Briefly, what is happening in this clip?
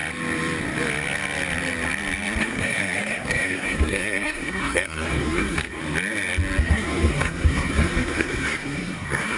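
Motocross bike engine heard from the rider's helmet, revving up and falling off again and again through the lap, with heavy wind buffeting on the microphone and occasional sharp knocks.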